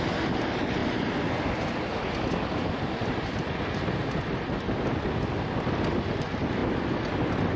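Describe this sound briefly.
Wind rushing over the microphone of a handlebar-mounted camera on a road bike at riding speed: a loud, steady rushing with a low rumble beneath it from the tyres on the road.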